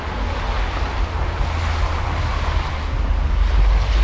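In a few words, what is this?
wind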